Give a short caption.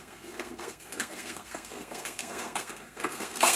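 Fabric-and-neoprene motorcycle hand cover rustling and rubbing as it is pushed and worked onto a handguard.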